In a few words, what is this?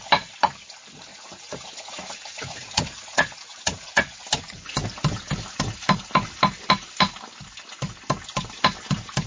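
knocking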